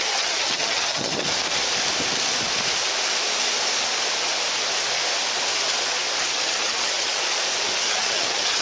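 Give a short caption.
Steady rushing hiss at an even level, with faint voices underneath.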